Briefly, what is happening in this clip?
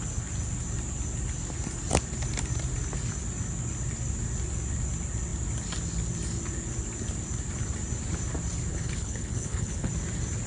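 A steady, high-pitched chorus of insects droning in the forest.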